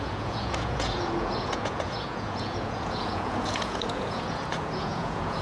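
Cats eating from a plastic tub, chewing with a few sharp clicks, over background birds chirping repeatedly.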